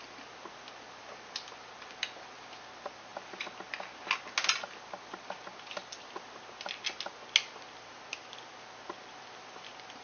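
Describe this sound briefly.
Small screwdriver clicking and scraping against the screws of a laptop hard drive's thin metal mounting bracket as the screws are undone, in scattered irregular clicks and ticks, with a few louder clusters.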